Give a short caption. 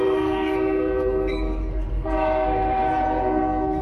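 Diesel locomotive air horn, from the GP60 working the local, sounding a chord of several notes in four blasts: long, long, short, long. This is the standard grade-crossing warning. A low engine rumble runs underneath.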